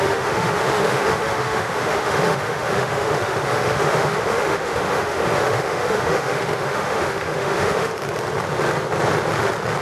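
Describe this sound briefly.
Long strings of firecrackers going off in one unbroken barrage.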